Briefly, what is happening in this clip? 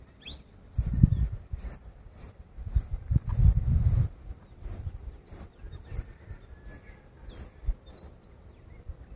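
Grey francolin calling.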